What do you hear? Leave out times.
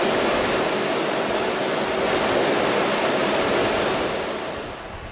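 Steady loud rushing hum from a standing SEPTA Silverliner V electric commuter car's onboard equipment.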